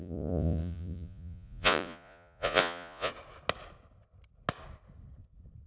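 Shotgun shots at driven game birds: six sharp reports, one about two seconds in, a quick double just after, then three more spaced out and fainter. A low wind rumble on the microphone fills the first two seconds.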